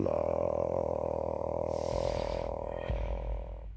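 Choir holding a sustained chord over a very deep bass note, fading out toward the end.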